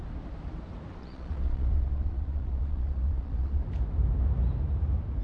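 Wind buffeting the microphone during a bike ride: a steady rushing noise with a heavy low rumble that grows stronger about one and a half seconds in. A few faint high chirps come near the end.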